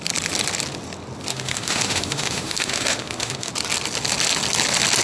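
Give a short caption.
Crinkling of a plastic snack bag and crunching of Saladix snack crackers as they are handled and eaten, an irregular crackle with no steady rhythm.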